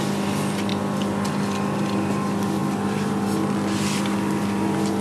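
A steady, low machine hum of several unchanging pitches, with a few faint ticks over it.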